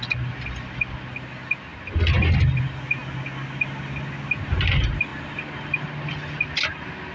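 A car's turn-signal indicator ticking evenly, about three ticks a second, heard inside the cabin over a steady engine and road hum. Two louder thuds come about a third and about two-thirds of the way through.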